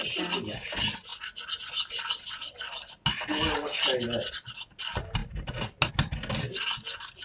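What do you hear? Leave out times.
Metal spoon stirring and scraping caramelizing sugar in a stainless steel saucepan, an irregular run of scrapes and light clinks against the pan.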